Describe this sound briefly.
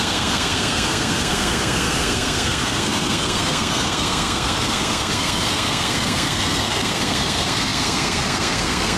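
Steady roar of a waterfall in flood, high water from heavy rain pouring over the falls.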